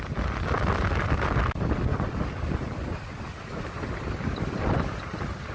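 Sea waves breaking and washing over basalt rocks, with wind buffeting the microphone. The surf swells loudest about a second in and again about five seconds in. The sound briefly cuts out about two seconds in, and a few faint high peeps sound near the end.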